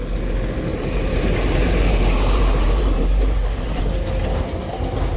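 Dump truck's diesel engine running as it drives past close by, the rumble growing loudest about two to three seconds in and then easing off.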